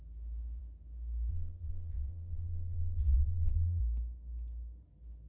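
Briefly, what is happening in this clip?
Small plastic Lego bricks handled and pressed together by fingers: scattered light clicks.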